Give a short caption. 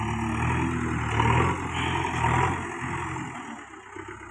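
JCB 3DX backhoe loader's diesel engine running at a steady idle.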